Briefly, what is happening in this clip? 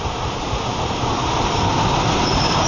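Steam-hauled passenger train passing close by at speed: a loud rumble of locomotive and coaches running over the track, with wheels clicking over rail joints.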